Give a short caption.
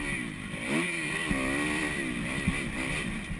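Kawasaki KX250F's single-cylinder four-stroke engine, heard from on board, revving up and dropping back over and over as the throttle is worked through the laps.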